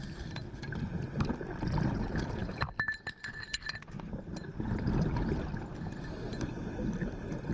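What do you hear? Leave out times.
Gurgling, rumbling water noise picked up by an underwater camera on the river bottom.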